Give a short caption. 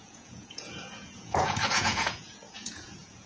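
Chef's knife cutting partly frozen chicken breast on a wooden chopping board: two cuts, each a short scraping stroke with a sharp knock of the blade on the wood.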